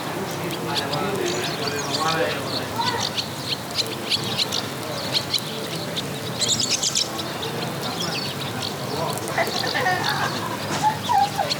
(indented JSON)
{
  "title": "SBG, Vilanova - Mañana",
  "date": "2011-08-01 11:00:00",
  "description": "Lunes por la mañana en el campo de Vilanova. Muchos pájaros, niños jugando, una radio y de fondo, los minúsculos crujidos de la paja secándose bajo un sol de justicia, tras unos días de lluvias y tiempo húmedo.",
  "latitude": "41.98",
  "longitude": "2.17",
  "timezone": "Europe/Madrid"
}